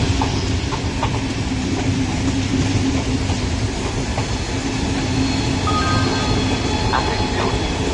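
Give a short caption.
Italo high-speed train rolling into the station.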